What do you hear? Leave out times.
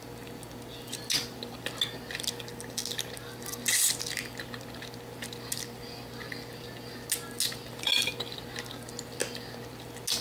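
A person eating Dungeness crab meat: quiet chewing with scattered short wet mouth clicks and smacks.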